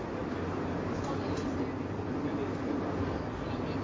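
Penang Hill funicular car running on its rails, a steady rumble heard inside the cabin, with a few sharp clicks about a second in.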